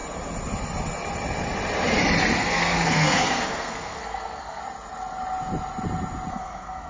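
A regional passenger multiple-unit train passing close by at speed. Its rumble and rush build, peak two to three seconds in, then fade as it draws away.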